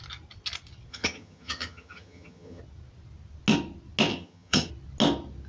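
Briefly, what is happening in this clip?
Metal parts and tools being handled while the two-piece vacuum pump pulley is bolted together: scattered small clinks and clicks.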